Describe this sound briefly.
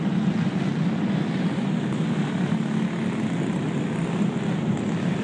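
Several go-kart engines running together at racing speed, a steady, continuous buzz.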